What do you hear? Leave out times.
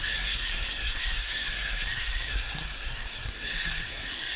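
Skis sliding and scraping over groomed, hard-packed snow, with wind buffeting the microphone.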